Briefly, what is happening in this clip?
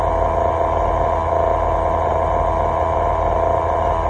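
Steady hum of an idling truck, heard inside the cab, made of several held tones that do not change.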